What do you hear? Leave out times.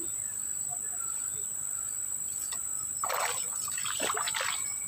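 Insects, likely crickets, chirring steadily at a high pitch along a weedy creek bank.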